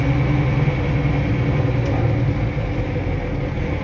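Unimog truck running steadily on the move, heard from inside the cab: a continuous low engine and drivetrain hum with a faint steady high whine over it.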